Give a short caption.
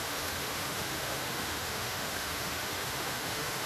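Steady rush of flowing water: an even, unbroken hiss with no separate events.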